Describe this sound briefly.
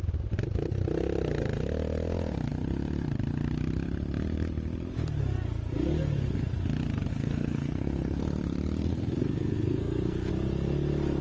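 Dirt bike engine running under load on a trail, its pitch rising and falling repeatedly as the throttle is opened and closed.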